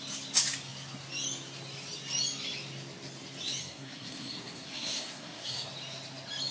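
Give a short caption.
Birds chirping in short, repeated bursts over a steady low hum.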